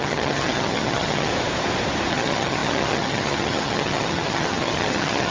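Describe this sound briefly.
A small woodland stream cascade: water falling and rushing over rocks in a steady, unbroken rush.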